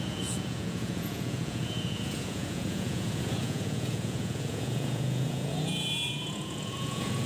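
PNR INKA train rolling away along the track with a steady low rumble. A drawn-out high whine rises about five seconds in and holds.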